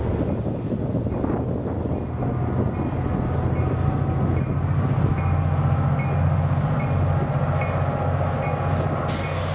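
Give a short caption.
Diesel locomotive approaching and passing with a steady low engine rumble and the noise of wheels on rail. Its horn sounds.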